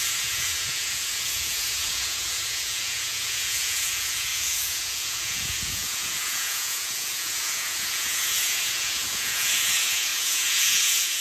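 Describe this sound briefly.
Steam locomotive letting off steam: a loud, steady hiss that swells and eases.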